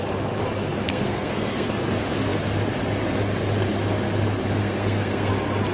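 Steady low engine drone with a constant hum. A small click comes about a second in.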